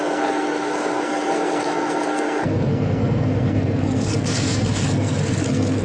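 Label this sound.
kitchen appliance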